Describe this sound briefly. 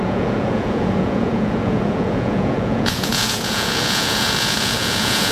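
Steady, loud metalworking noise from work on a steel firewood holder frame.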